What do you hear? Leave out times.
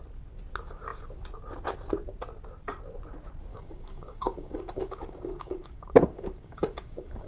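Close-miked chewing and smacking as a man eats boiled rohu fish and rice by hand, with irregular wet clicks and lip smacks.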